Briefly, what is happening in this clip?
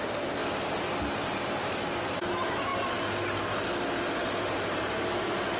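Steady machinery noise of a factory trawler's fish-processing line: a constant low hum of motors under an even hiss.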